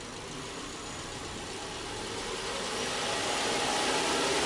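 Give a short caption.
Subaru EJ25 2.5-litre flat-four (boxer) engine idling steadily.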